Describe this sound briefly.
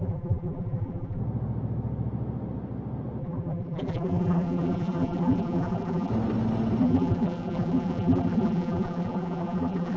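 Inside a moving car: engine hum and road noise.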